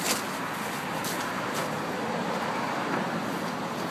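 Steady, quiet outdoor background hiss with a few faint clicks in the first two seconds.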